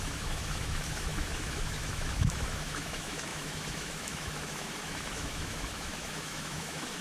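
Steady hiss of water over a faint low hum, with one short low thump about two seconds in.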